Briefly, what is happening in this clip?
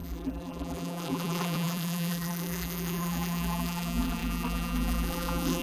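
Goosky RS7 700-size electric RC helicopter spooling up.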